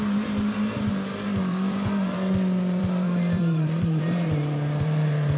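Off-road 4x4's engine revving up hard at the start and then held at high revs as the vehicle ploughs through a mud pit, spraying mud. Many short sharp knocks run through it.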